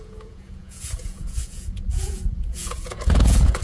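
Wind buffeting the microphone, a gusty low rumble with a strong gust about three seconds in.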